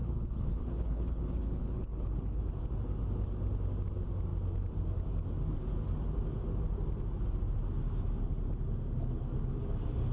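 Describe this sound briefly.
Nash Metropolitan race car's engine running steadily at low revs, heard from on board the open car as it rolls along, with a low rumble underneath.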